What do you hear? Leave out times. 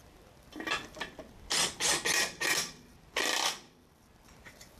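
A ratchet on a long extension running bellhousing bolts into a transmission case, in short ratcheting runs: a cluster of runs early on.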